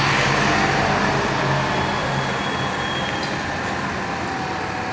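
A heavy vehicle engine runs steadily amid city street traffic noise. The engine's hum is strongest for the first couple of seconds and then eases off a little.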